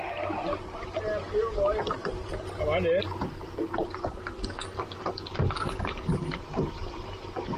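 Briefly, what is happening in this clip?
Handling noise in a small wooden boat while a fish is reeled in on a spinning reel.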